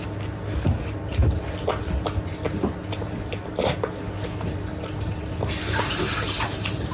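Elderly dachshund eating from a bowl: irregular wet smacks and clicks of chewing and licking. About five and a half seconds in, a steady hiss joins in.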